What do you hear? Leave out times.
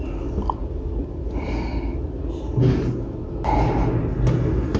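Small handling sounds of wiring: a few light clicks and rustles as wires are pushed into plastic screw terminal blocks and worked with a small screwdriver, over a low steady hum.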